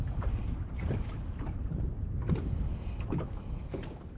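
Small waves slapping against a bass boat's hull at irregular intervals over a steady low rumble.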